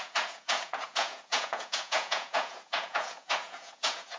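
Chalk writing on a blackboard: a run of short, scratchy chalk strokes, about three a second, as a line of words is written out.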